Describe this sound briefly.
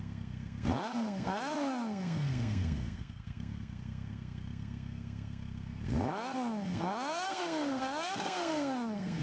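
Kawasaki Z750's inline-four engine through a G&G Moto2 short exhaust with its dB-killer fitted, idling and blipped on the throttle.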